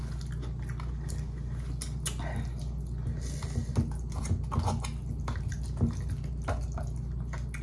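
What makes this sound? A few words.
eating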